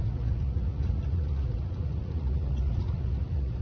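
Steady low rumble of a moving vehicle heard from inside its cabin: engine and road noise while driving.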